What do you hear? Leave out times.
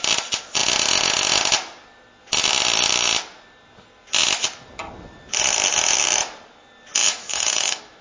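Wire-feed (MIG) welder tack-welding a steel patch into rusty car-body sheet metal.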